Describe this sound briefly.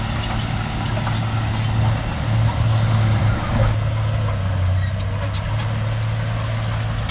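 Small crawler bulldozer's diesel engine running steadily under work.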